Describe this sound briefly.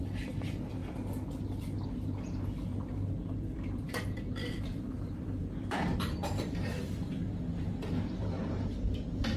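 Metal pot lid and ladle clinking against a large aluminium cooking pot on a gas stove as the pot is stirred.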